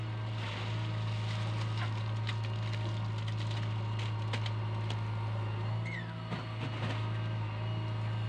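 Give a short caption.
JCB 3DX backhoe loader's diesel engine running steadily while the backhoe digs wet clay and loads it, with a few sharp knocks from the bucket.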